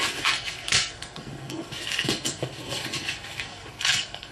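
Tissue paper rustling and crinkling as it is pulled out of a new handbag, in irregular handfuls, with sharper crackles about a second in and again near the end.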